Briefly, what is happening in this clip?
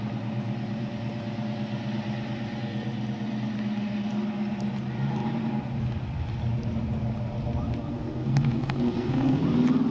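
1970 Ford Mustang Boss 302's V8 engine running steadily as the car drives off.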